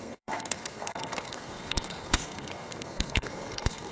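Driftwood campfire crackling, with irregular sharp pops and snaps several times a second.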